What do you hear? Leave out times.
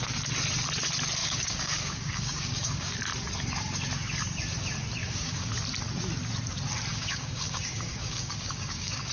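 Young macaques moving and feeding on dry leaf litter: rustling leaves and scattered clicks, with animal sounds from the troop.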